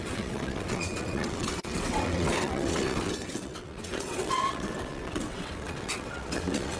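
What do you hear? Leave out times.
British Rail Class 03 diesel shunter D2112, with its Gardner engine, running as it hauls a rake of empty wagons.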